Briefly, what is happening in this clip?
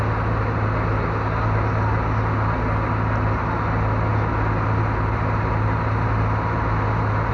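Passenger ferry's engines running steadily under way: a constant low drone with an even rushing noise over it.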